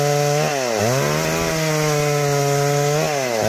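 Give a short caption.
Stihl MS 382 two-stroke chainsaw ripping lengthwise along a log.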